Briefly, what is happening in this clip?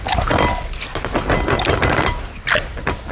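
Scattered knocks, clicks and light clinks in a small room.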